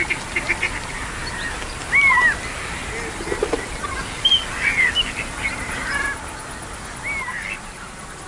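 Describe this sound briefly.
A flock of domestic ducks and geese calling now and then: scattered short quacks and honks, some rising and falling in pitch, over a steady background noise.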